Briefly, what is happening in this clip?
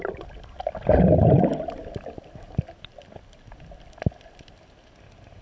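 Underwater sound.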